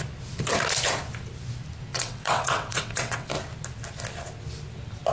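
Blue glitter slime being poked and pressed against a floor by fingers, giving scattered sticky clicks and pops: a few about a second in, a cluster around two to three seconds in, and more near the end. The clicks echo in a small bathroom, over a steady low hum.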